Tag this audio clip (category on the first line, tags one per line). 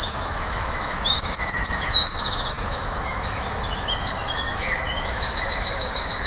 Soundscapes > Nature
alice-holt-forest
phenological-recording
field-recording
meadow
soundscape
nature
natural-soundscape
raspberry-pi